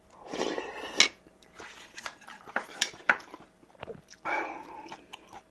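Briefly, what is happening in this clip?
A person eating: chewing and crunching vegetable side dishes and rice soaked in soup, with small clicks from a spoon and chopsticks and short noisy bursts of slurping.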